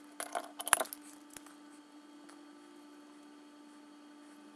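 A few light metallic clicks and taps as a magnet is handled and set inside a pump motor's metal casing, the loudest about a second in. After that only quiet room tone with a faint steady hum.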